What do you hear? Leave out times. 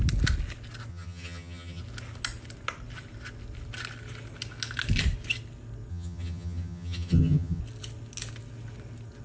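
Oysters being shucked by hand with a knife: irregular clicks and scraping of the blade against shell, dull knocks as shells are handled and dropped, and rustling of a plastic bin liner. A steady low hum runs underneath.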